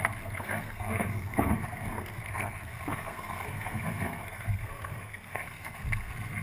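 29er skiff sailing fast: water rushing along the hull with irregular slaps of water against it, and wind rumbling on the deck-mounted microphone.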